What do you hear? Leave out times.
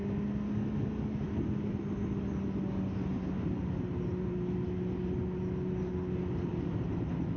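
Kawasaki ZX-9R's inline-four engine running at a steady cruise.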